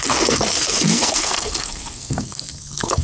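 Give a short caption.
Water splashing and sloshing as a hooked two-foot shark thrashes while being grabbed for unhooking.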